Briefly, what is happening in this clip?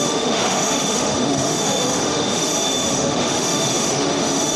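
Raycus 20 W fiber laser marking machine engraving a photo.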